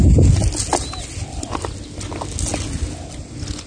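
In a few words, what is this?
fishing net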